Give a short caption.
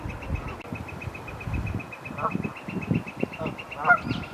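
Geese honking.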